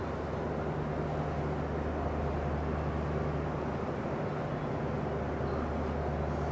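Steady low drone of a passenger ferry's engines running, with a constant low hum under a wash of broad noise, as the ship comes in to berth.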